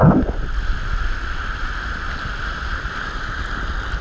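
Shallow sea water sloshing and lapping around a camera held at the surface, a steady muffled wash with a low rumble. A brief splash just after the start.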